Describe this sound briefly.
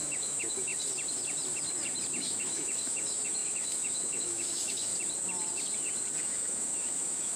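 Steady high-pitched drone of insects in forest scrub.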